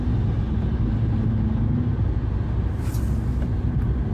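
Steady low road and engine rumble inside a moving car's cabin, with a faint hum coming and going and a brief hiss about three seconds in.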